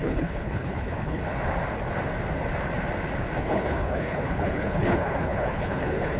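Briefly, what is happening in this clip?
Inside a moving electric train.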